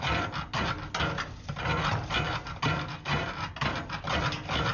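Hands scraping and scooping leftover grain and chaff out of a combine harvester's sieve housing: an irregular rubbing and rasping against the metal, in short uneven strokes.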